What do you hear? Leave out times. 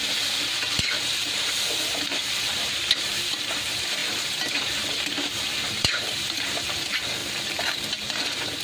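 Blue swimming crabs sizzling as they fry in hot melted margarine and garlic in a metal wok, with a steady hiss. A metal spoon scrapes and clinks against the wok as they are stirred, with a few sharper knocks.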